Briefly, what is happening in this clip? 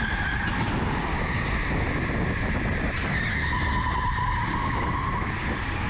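Onboard sound of an electric go-kart at racing speed: a steady rumble of tyres and chassis, with a high whine that rises and falls in pitch as the kart speeds up, slows and corners, with tyre squeal mixed in.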